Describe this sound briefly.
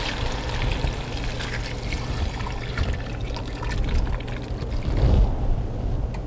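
Water poured in a steady trickle from a plastic cup into a large aluminium pot of browned meat and vegetables.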